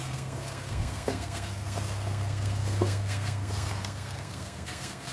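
Hand in a plastic glove mixing masala-coated pork pieces in a steel pot: soft squelching and rustling of the plastic, with a couple of light knocks, over a steady low hum.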